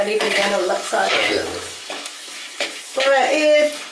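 Steel spoon stirring and scraping split moong dal as it fries and sizzles in hot coconut oil in a black clay pot, roasting it for a tempering. The stirring comes in repeated scrapes, some with a squeaky pitched edge, loudest about three seconds in.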